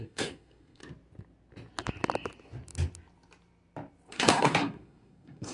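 Household handling noises: a string of knocks, clicks and clatters as things are moved about, with a brief louder rustling burst about four and a half seconds in.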